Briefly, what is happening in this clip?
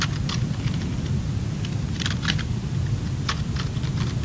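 Computer keyboard typing in bursts of keystrokes with short pauses, over a steady low hum.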